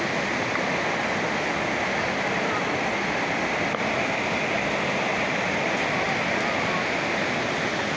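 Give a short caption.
Small mountain waterfall cascading over rocks, a steady rushing of falling water.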